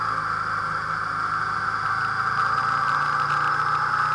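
A motorcycle riding at a steady speed: the engine runs evenly under a constant rush of wind and road noise.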